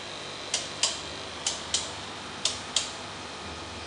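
Six light, sharp clicks in three pairs, each pair about 0.3 s apart and the pairs about a second apart, stopping about three seconds in, over a low steady hum.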